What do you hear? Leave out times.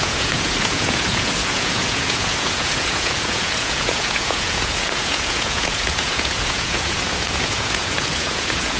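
Steady soft rain falling, with scattered drops ticking.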